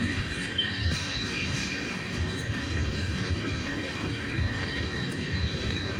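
Freight train of tank cars rolling past: a steady low rumble of steel wheels on the rails, with a thin, high wheel squeal over it.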